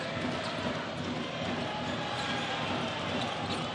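Steady murmur of a basketball arena crowd, with a basketball being dribbled on the court during live play.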